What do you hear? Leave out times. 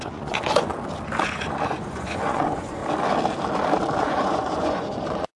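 Skateboard wheels rolling over rough asphalt.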